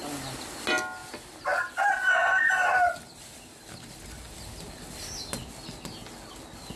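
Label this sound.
rooster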